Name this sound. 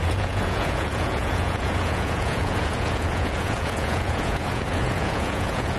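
road traffic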